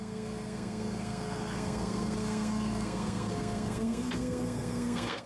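Flatbed tow truck's hydraulic bed drive running as the bed is brought back into place: a steady mechanical drone that steps up in pitch a little past halfway, then cuts off with a clunk near the end.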